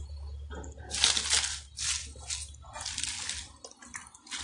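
Fresh mustard greens being pressed and stirred into pork-bone broth in a stainless steel pot: wet squishing and crunching of leaves with splashes of liquid, in several short bursts, over a steady low hum.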